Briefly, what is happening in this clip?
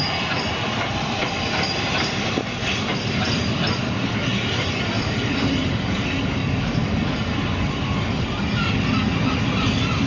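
Steam locomotive No. 131, a 1901 'Q' class 4-4-0, running past with its train of coaches: a steady heavy rumble and the clatter of carriage wheels on the rails.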